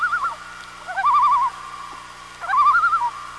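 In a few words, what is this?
bird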